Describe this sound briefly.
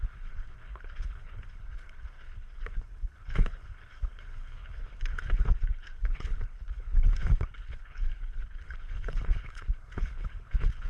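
Yeti SB6c mountain bike ridden fast down a dirt jump trail, heard from a camera on the bike or rider: steady wind rumble on the microphone and tyre noise over the dirt. Many sharp knocks and rattles come from the bike hitting bumps and landing jumps.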